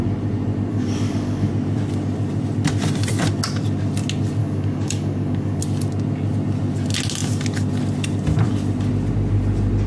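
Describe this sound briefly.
Food containers and jars being handled in an open refrigerator: scattered light clicks and rustles.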